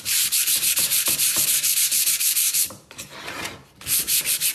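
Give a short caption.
Sandpaper rubbed by hand over a flat wooden disc in quick back-and-forth strokes.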